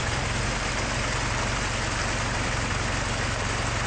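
Pickup truck engine running steadily at low revs as the truck crawls down a muddy bank into a creek in four-wheel drive, with a steady hiss over it.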